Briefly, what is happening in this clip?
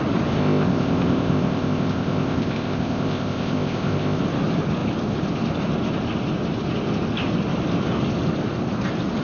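Hail and rain falling steadily onto a lawn and garden, a dense, even patter of countless small impacts with a few sharper ticks now and then.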